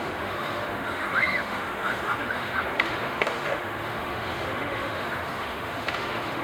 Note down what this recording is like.
In this audio you will hear the Skate Park of 15th Avenue with 4th Street, Zipaquirá municipality. You will hear the nearby transit of this place, people taking their dogs, children out for a walk playing, birds singing, the siren of an ambulance and of course young people riding their skateboards on the track.